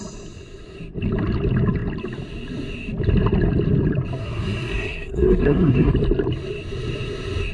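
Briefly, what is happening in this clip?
A scuba diver's regulator breathing underwater.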